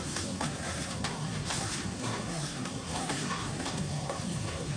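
Food sizzling on a teppanyaki steel griddle while a metal spatula scrapes and taps against the plate in many irregular clicks.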